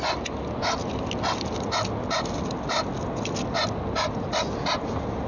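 Egyptian goose making a string of short, husky, breathy calls at an uneven pace of about two a second.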